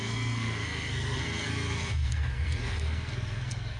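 Low, continuous rumble of a motor vehicle engine that swells briefly about halfway through, with a few light clicks in the second half as small phone parts are handled.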